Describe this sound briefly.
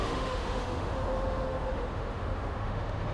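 Pro Boat UL-19 RC hydroplane running laps at speed on 4S power: a steady electric motor whine with the hiss of the hull and spray.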